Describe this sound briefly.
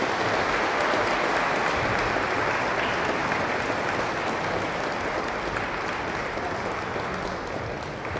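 Audience applauding.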